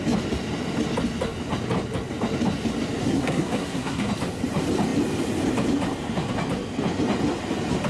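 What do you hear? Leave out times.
Electric multiple-unit commuter train running past along the platform: a steady rumble with a rapid run of wheel clicks over the rail joints.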